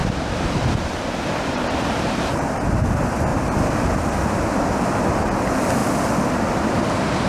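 Ocean surf breaking and washing over the rocks below a pier: a steady, loud roar of churning water with a heavy low rumble.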